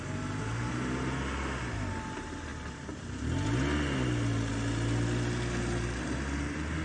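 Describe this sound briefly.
Car engine pulling away and gathering speed.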